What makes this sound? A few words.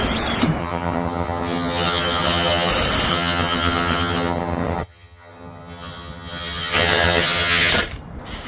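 drill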